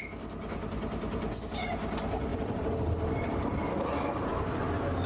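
Diesel truck engine running as the truck pulls away, a loud low rumble with the cab rattling, growing louder about halfway through. Two short hisses come near the start.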